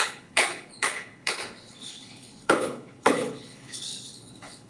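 A series of six sharp knocks. The first four come about half a second apart, and after a pause of about a second two more follow, the last two the loudest.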